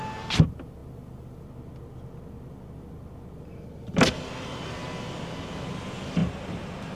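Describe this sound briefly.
Car power window working, heard from inside the cabin.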